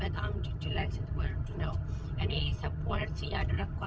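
A woman talking steadily, over a constant low rumble of car cabin noise.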